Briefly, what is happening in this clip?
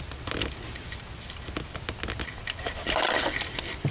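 Hands working a rubber spark plug wire boot free on a Mercedes M112 V6: scattered small clicks and rustles of rubber and wiring being handled.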